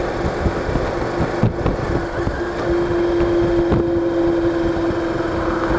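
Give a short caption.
Cruiser motorcycle's engine running steadily at road speed, mixed with wind and road noise. The engine note dips briefly a few times.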